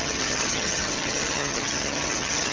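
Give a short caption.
Hydraulic cardboard baler and its infeed conveyor running: a steady machine noise with a few constant humming tones.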